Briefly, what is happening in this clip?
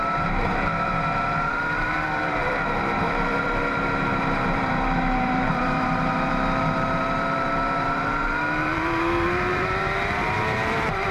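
Middleweight superbike engine running at high revs on a racetrack, heard close up from a camera mounted on the bike; its pitch rises and falls with the throttle through the corners.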